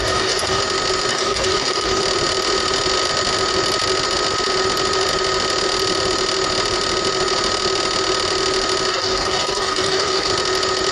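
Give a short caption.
Helicopter cabin noise picked up by the onboard reporter's microphone: a steady mechanical drone with a constant high whine and hiss, unchanging throughout.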